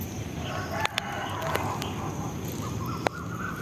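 A rooster crowing: a long call held on one pitch that starts about three seconds in, after a fainter, lower call. A few sharp clicks are scattered through.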